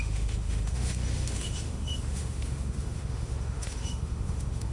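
Metal detector giving about half a dozen short, high beeps, scattered singly and in pairs, while it is swept in search of a target. A low steady rumble runs underneath.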